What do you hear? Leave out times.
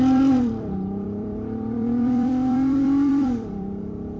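Volkswagen R32's 3.2-litre VR6 engine under hard acceleration, heard from inside the cabin.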